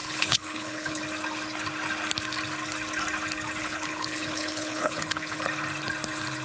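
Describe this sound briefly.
Water circulating through a recirculating deep water culture system, with a steady pump hum.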